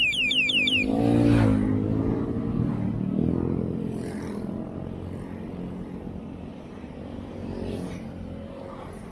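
Oncoming motorcycles passing close by, their engine note swelling and bending in pitch as each goes past, the loudest about one and a half seconds in, over steady wind and road rumble. Just before that comes a rapid run of five high, falling chirps.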